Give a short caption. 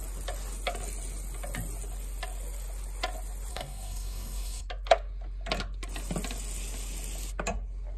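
No-rinse coil cleaner sprayed onto a dirty evaporator coil, hissing in long bursts that stop and start several times.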